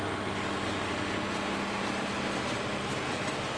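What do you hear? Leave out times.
Tractor engine running at a steady pitch, heard from inside a tractor cab.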